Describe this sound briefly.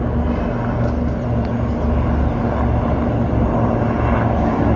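A formation of four helicopters flying overhead, rotors and engines running in a steady, loud, low sound.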